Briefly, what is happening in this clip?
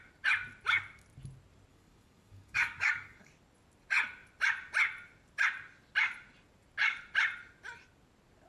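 Pomeranian barking: about fifteen short, sharp yaps in three quick runs with short pauses between them.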